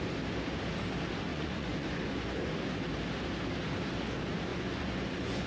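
A steady, even hiss of noise with nothing else standing out.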